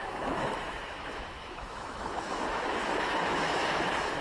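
Spinning reel being wound in fast on a surfcasting rod, with small waves washing on the shingle; the sound swells twice.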